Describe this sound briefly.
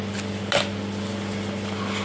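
Steady low electrical hum throughout.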